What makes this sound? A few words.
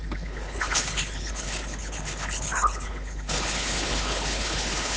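ambience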